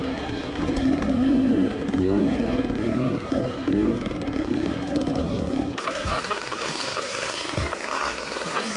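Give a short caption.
Dirt bike engine running and revving, its pitch rising and falling as it rides.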